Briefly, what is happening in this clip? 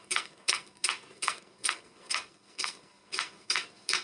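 Kitchen knife slicing a leek into rings on a cutting board.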